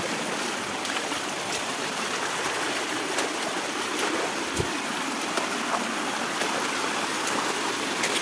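Small forest stream cascading over rocks: a steady rush of running water.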